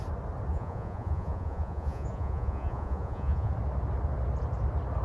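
Steady wind rumbling on the microphone, with a few faint, brief bird chirps.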